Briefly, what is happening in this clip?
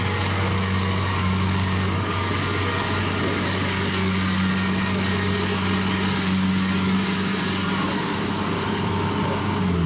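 Kubota DC70 combine harvester's engine running.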